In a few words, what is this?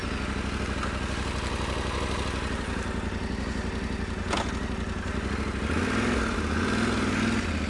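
motorcycle engine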